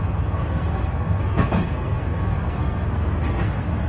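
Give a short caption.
KiHa 126 series diesel railcar running at speed, heard from inside the car: a steady low engine and running rumble.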